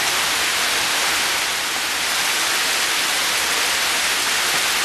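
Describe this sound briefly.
Heavy rain falling steadily, an even hiss with no thunder.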